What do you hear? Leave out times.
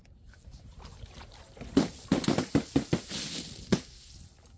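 Glass bottles and jars breaking and clattering, in several bursts of rapid sharp impacts with short quieter gaps between.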